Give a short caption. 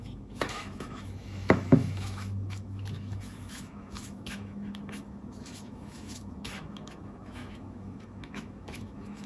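A folded tissue rubbing and wiping over a phone's glass screen protector, a soft, steady scrubbing.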